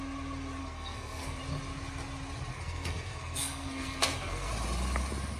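Side-loader garbage truck running slowly, its engine giving a steady low rumble with a steady whine over it, and a few sharp clanks from about two and a half to four seconds in.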